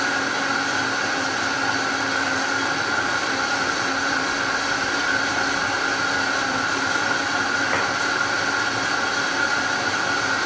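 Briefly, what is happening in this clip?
High-speed countertop blender mixing a thick chocolate donut batter.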